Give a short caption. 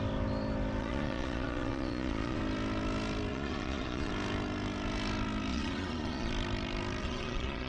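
Engine and propeller of a radio-controlled scale model airplane, running steadily.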